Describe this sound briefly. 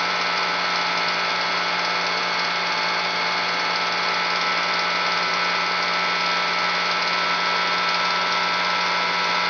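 Film projector running: a steady mechanical whir with constant tones, unchanged throughout.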